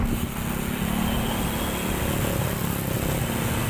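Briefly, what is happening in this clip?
Road traffic going by a cyclist, over a steady low rumble of wind on the microphone.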